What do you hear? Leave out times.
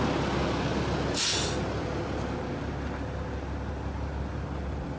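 Mitsubishi Aero Midi bus's 6D17 six-cylinder diesel idling steadily and growing fainter.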